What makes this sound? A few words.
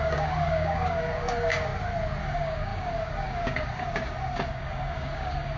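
mixer grinder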